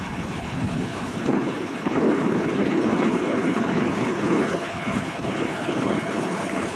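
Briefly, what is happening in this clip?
Airbus A321neo with CFM LEAP-1A turbofans on landing approach.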